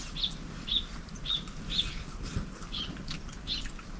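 A small bird chirping over and over, short high chirps about two a second.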